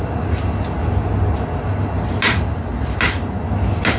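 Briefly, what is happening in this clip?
Chef's knife dicing tomatoes on a wooden cutting board.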